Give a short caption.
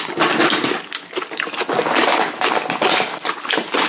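Close-miked eating sounds of a person working through spicy jjamppong noodle soup with rice: loud slurping and chewing in several bursts.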